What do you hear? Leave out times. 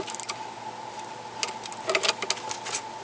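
Steel parts clinking and knocking as the bolts, nuts and linkage arms of a tire power hammer are handled and fitted by hand: irregular light metallic clicks, some sharper than others, over a faint steady hum.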